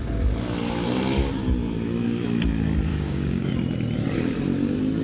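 Stunt motorcycle engine revving up and down several times, its pitch rising and falling over a few seconds.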